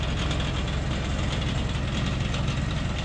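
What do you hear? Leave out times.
Diesel engine of a Thaco Forland FC950 4WD truck idling steadily.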